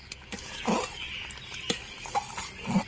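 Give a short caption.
A metal ladle clicking against and stirring in an aluminium pot of simmering khichuri, over a steady low hum.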